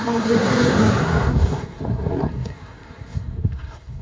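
Small quadcopter drone's propellers buzzing, a steady pitched whine that wavers slightly, then dies away about two seconds in as the drone is caught by hand.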